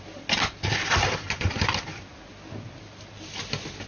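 Metal spoon clinking against a stainless-steel mixing bowl as flour is tipped in: a sharp click about half a second in, then a run of lighter taps, and a few faint ticks near the end.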